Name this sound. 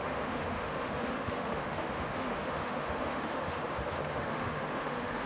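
scissors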